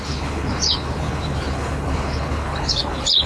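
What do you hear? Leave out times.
Small birds chirping: short, high chirps in irregular clusters.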